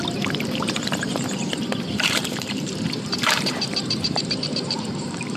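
Catfish thrashing and flopping in shallow muddy water, with two sharp splashes about two and three seconds in.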